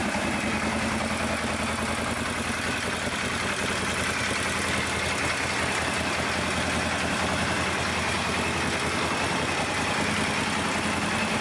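Moto Guzzi Stelvio 1200's air-cooled transverse V-twin idling steadily.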